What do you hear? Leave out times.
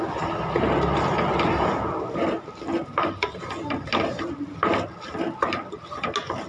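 Wooden spatula stirring washed foxtail millet through tomato masala in a metal pressure cooker: a continuous rasping scrape of grains against the pot, with scattered sharp knocks of the spatula on its sides.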